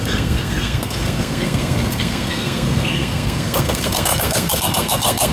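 Red squirrel giving its rattling chatter call, a rapid run of sharp pulses at about eight a second that starts about three and a half seconds in. Before it there is only faint outdoor background with a few faint chirps.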